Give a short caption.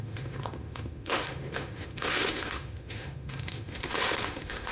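A tape-wrapped brown paper parcel being torn open by hand.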